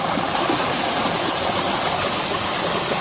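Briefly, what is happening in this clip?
A mountain stream cascading over rocks into a pool, steady rushing water.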